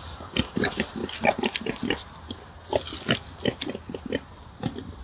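Pigs giving short, irregular grunts while nosing around a feed pan.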